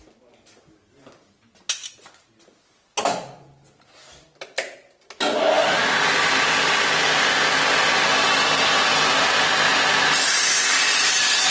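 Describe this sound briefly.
A few light clicks of small sheet-steel pieces being handled.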